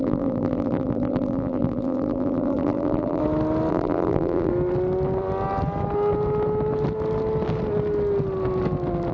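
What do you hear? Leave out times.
Yamaha R6 inline-four sport bike engine under racing load from on board.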